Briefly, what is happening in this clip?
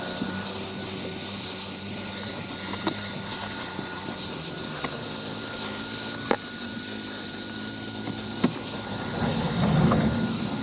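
Steady hissing over a low, even hum, with a few faint clicks.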